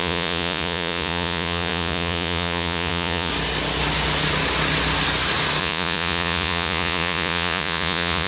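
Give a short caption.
Engine-driven hydraulic power unit of a portable belt conveyor running steadily, driving the belt.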